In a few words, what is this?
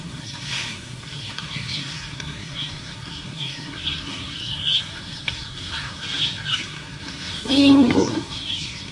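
cow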